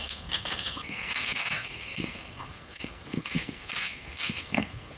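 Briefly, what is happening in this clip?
Dry brushwood and stalks crackling and snapping as they are pulled from a woodpile.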